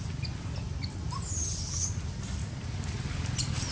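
High-pitched squeals of a baby macaque: a drawn-out squeal falling in pitch about one and a half seconds in, then a sharper, louder squeal dropping steeply near the end.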